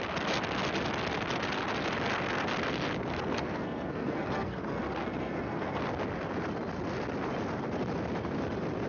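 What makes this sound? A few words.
wind noise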